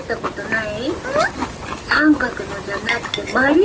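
A voice making speech-like sounds with a gliding pitch but no clear words. A few light clicks of chopsticks against a plate are mixed in.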